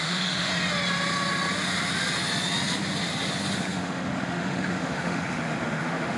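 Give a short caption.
225 hp Mercury OptiMax outboard, a two-stroke direct-injection V6, running at low speed on a Mako 221 center console.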